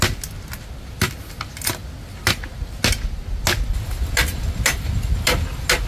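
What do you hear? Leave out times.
Sharp knocks struck over and over, like chopping or hammering.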